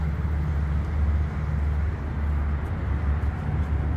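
A steady, loud, low engine drone with no change in pitch, like a motor idling nearby.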